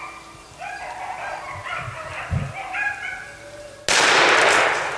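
Pack of beagles baying as they run a cottontail rabbit's track, then a single shotgun shot about four seconds in: sudden and much the loudest sound, fading away over about a second and a half.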